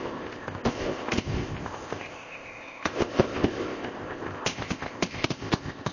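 Funke Nishiki Kamuro 30 mm firework battery firing: a rapid run of sharp bangs as shots launch and burst, with dense crackling between them and a short falling whistle about two seconds in.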